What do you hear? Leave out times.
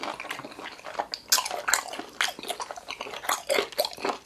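Close-miked chewing and biting of chewy gummy jelly candy, a steady stream of wet mouth clicks and smacks.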